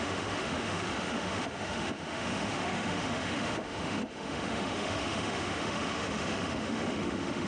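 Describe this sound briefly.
Heritage passenger train rolling along the track, heard from its rear cab: steady wheel-on-rail running noise with a few scattered clicks, some in close pairs.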